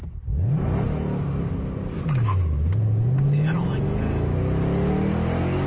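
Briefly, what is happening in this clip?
2013 Camaro SS 1LE's 6.2-litre LS3 V8 at full throttle on a timed acceleration run, heard from inside the cabin.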